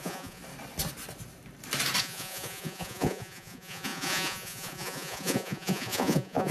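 Cardboard mailer packaging being handled and opened: intermittent rustling and scraping with several short, soft knocks.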